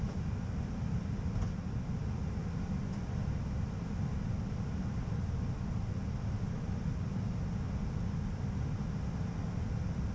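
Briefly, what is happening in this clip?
Steady low rumble of airflow and engine noise inside an Airbus A320 cockpit in flight, unchanging throughout.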